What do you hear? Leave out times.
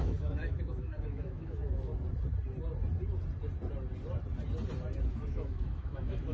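Funicular car running down its inclined track, a steady low rumble, with passengers talking over it.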